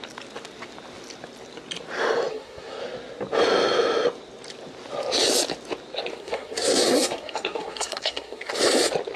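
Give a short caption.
A person eating stir-fried udon noodles.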